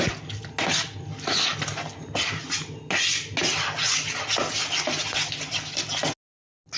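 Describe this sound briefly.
Steel spoon stirring thick, wet semolina-and-curd batter in a plastic bowl: irregular scraping strokes, the spoon knocking the bowl's side now and then.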